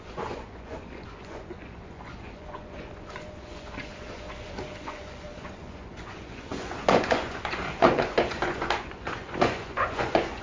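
Sounds of a meal close to the microphone: chewing and roti being torn by hand. Quiet at first, then a run of short crackly clicks and rustles from about halfway through.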